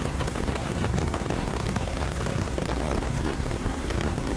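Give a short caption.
VHS tape playback noise: a steady hiss with fine crackle, and a faint low hum underneath.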